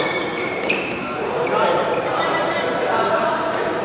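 Court shoes squeaking on a badminton court mat during a doubles rally, with one sharp racket-on-shuttlecock hit about a second in. Voices in the echoing hall follow.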